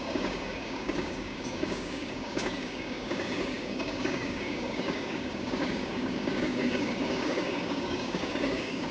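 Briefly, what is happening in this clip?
Double-stack intermodal freight train passing a grade crossing at speed: a steady rumble of wheels clacking over the rail joints.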